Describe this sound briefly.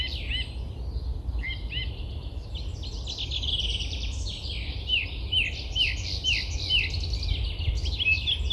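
Songbirds singing without a break: varied phrases in which short notes are repeated several times over, above a steady low rumble.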